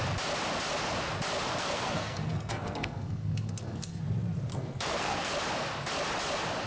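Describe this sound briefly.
A course of fire from a handgun: rapid shots in quick strings, loud enough to distort the recording.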